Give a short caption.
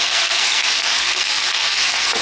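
Fresh spinach sizzling in hot olive oil in a nonstick skillet, a steady frying hiss as the leaves wilt. A utensil stirs and turns the leaves.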